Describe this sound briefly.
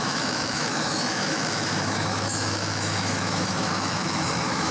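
Corded electric pet clippers running steadily as they are pushed through a small dog's coat.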